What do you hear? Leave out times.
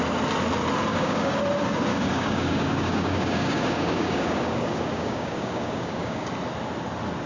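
Cars on a street at low speed.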